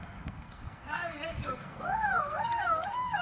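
A high, wavering vocal wail: after a short burst of voice sounds about half a second in, a single voice swoops up and down about four times in a row.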